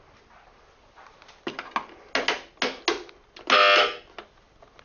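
Homemade fire alarm horn sounding in fits: several short chirps, then a buzzing blast of about half a second near the end, as the system is tested by hand. The horn only works intermittently, a sign of trouble in the system.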